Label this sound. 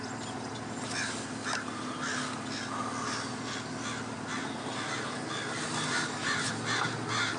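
crow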